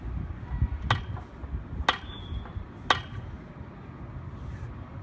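Steel pipe bars struck by a person's hands and body during a bar workout: three sharp, ringing metal knocks about a second apart, then a louder, heavier thud near the end.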